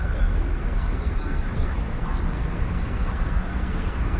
Yuanshan Station, Zhongshan District - Outside MRT
Environmental sounds, Aircraft traveling through, MRT train stop away from the station and, Binaural recordings, Zoom H4n+ Soundman OKM II
Taipei City, Taiwan